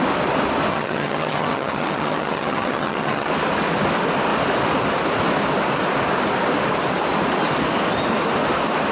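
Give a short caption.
Small rocky mountain stream flowing over stones.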